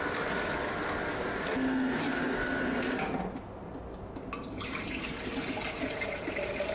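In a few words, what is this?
water tap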